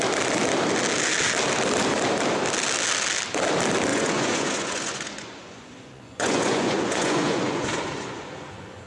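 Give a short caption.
Aerial firework shells bursting in a dense, near-continuous barrage of bangs.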